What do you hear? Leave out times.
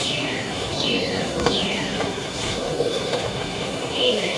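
Northern cardinal singing.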